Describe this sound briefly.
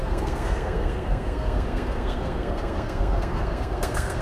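Busy airport terminal hall ambience: a steady low rumble with faint background chatter of travellers.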